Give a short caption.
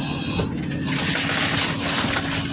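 Steady low hum of a running vehicle engine, with a few faint clicks over it.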